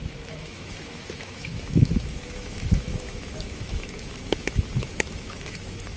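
Rain falling, a steady hiss with scattered drops ticking close by, a cluster of ticks about four and a half seconds in, and a few soft low thuds.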